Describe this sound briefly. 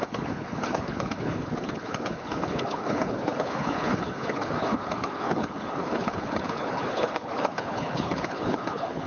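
Miniature railroad train rolling along the track, heard from aboard a riding car: a steady rumble of the cars with frequent small clicks and rattles of the wheels on the rails.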